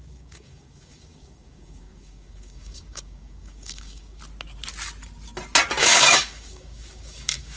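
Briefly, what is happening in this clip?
Light taps and fingertip handling of a slime toy shaped like an apple tart in a small tart tin.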